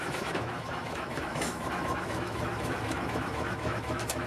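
The fire burning in the open firebox of a 1906 Advance steam traction engine, a steady rushing noise, with a couple of sharp metallic clicks from the firebox door and its fittings.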